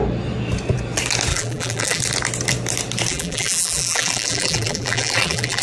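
Foil wrapper of a Pokémon Obsidian Flames booster pack being torn open by hand, crinkling and crackling from about a second in.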